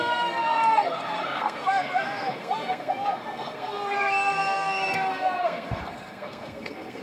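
Voices shouting across an open football ground as a free kick is lined up, with two long drawn-out calls, one about half a second in and another about four and a half seconds in.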